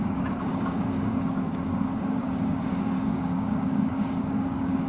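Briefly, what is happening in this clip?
Diesel engine of a Hyundai crawler excavator running under load as it digs and lifts soil.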